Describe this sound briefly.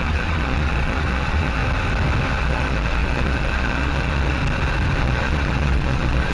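Mondial SMX Enduro motorcycle's engine running steadily at a cruise of about 100 km/h, with wind and road rush on the mounted camera.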